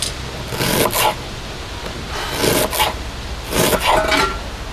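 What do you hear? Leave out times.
Kitchen knife chopping fresh dill on a wooden cutting board.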